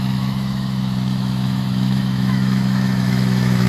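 Compact diesel tractor engine running at a steady speed while the tractor tows a line of sleds through snow.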